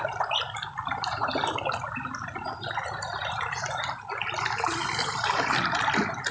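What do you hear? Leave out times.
Muddy river current rushing and trickling past the bank as a steady wash.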